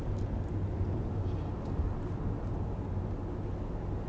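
Car driving at road speed, heard from inside the cabin: a steady low drone of road and engine noise.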